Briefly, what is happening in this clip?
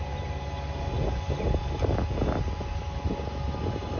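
An RV's powered leveling jacks retracting: a steady motor drone with a faint whine.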